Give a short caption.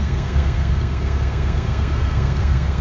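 Tour helicopter heard from inside the cabin in flight: a steady, loud, deep rotor and engine rumble with a faint high whine held above it.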